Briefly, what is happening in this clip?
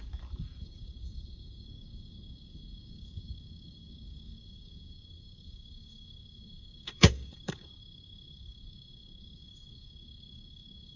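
Compound bow shot.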